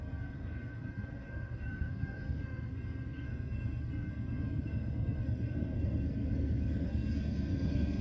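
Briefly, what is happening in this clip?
Horn of an approaching GE AC4400CWM diesel locomotive sounding for a level crossing.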